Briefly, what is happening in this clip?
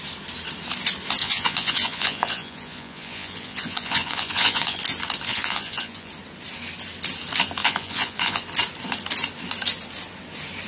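Bangles on the wrist clinking in quick jangling bursts, with short pauses, as a wooden rolling pin is worked back and forth over a paratha on a stone rolling board. The pin's soft low rumble runs underneath and is strongest late on.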